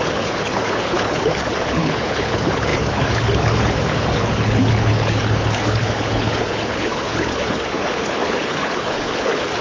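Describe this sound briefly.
A small, rocky creek running over stones: a steady rush of water.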